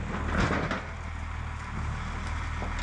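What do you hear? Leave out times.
Cummins 6BT inline-six diesel of an old Oshkosh plow truck running as the truck moves slowly forward.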